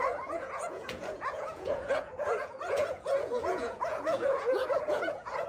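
Many shelter dogs barking and yapping at once, a dense run of overlapping short barks.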